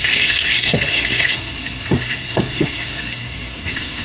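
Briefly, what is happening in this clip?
Whisked eggs and tomato wedges sizzling in a nonstick frying pan, with a spatula scraping and knocking against the pan as the eggs are scrambled.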